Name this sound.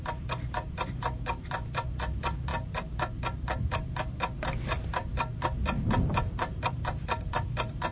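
ticking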